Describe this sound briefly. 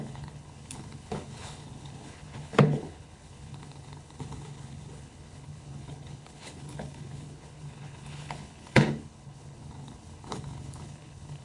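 Domestic cat purring steadily while being stroked. Several sharp knocks cut in over the purr.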